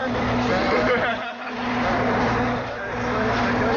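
People talking over the steady low hum of an idling motor vehicle.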